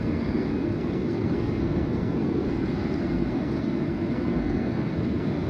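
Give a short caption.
Steady cabin noise of an airliner taxiing: an even engine hum and low rumble heard from inside the cabin, with a few faint tones above it.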